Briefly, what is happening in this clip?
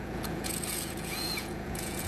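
Cordless impact wrench hammering in short bursts on the mounting bolts of a motor grader's steering cylinder.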